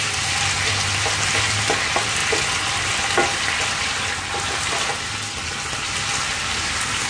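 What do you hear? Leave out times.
Pechay (bok choy) sizzling in oil in a nonstick frying pan as it is stir-fried with wooden and plastic spatulas: a steady hiss with a few light taps and scrapes of the spatulas against the pan.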